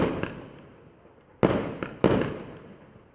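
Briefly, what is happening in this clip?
A 100-shot, 1-inch (25 mm) firework cake.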